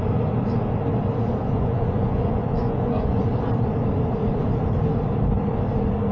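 Steady mechanical hum and low rumble with a constant mid-pitched tone, heard inside a moving enclosed Ferris wheel gondola.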